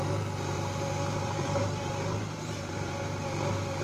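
JCB backhoe loader's diesel engine running steadily under load while the backhoe arm digs and swings, with a steady whine above the drone.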